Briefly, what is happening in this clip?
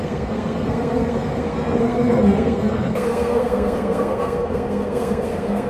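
Electric commuter train running, heard from inside the carriage: a steady low rumble with a constant hum.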